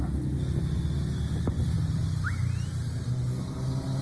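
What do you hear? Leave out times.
Aerial fireworks bursting at a distance: scattered bangs and crackles.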